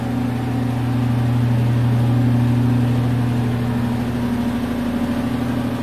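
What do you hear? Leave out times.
Dayton blower exhaust fan behind an older Penn Zephyr ceiling grille, running with a loud, steady low hum.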